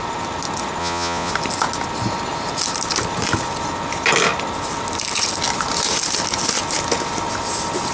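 Clear plastic shrink wrap being slit with a knife and peeled off a small plastic blind-box can, giving faint crinkling and tearing with scattered small crackles, busiest in the middle and dying away near the end.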